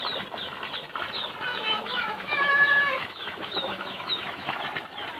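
Small birds chirping: many short, quick chirps overlapping, with one longer held call about two seconds in.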